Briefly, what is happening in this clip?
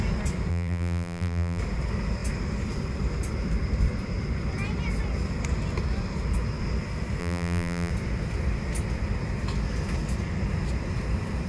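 Steady low rumble of cabin noise aboard an Airbus A220-300 parked at the gate during boarding, with passengers' voices in the background.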